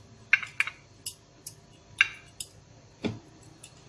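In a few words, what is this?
idli plate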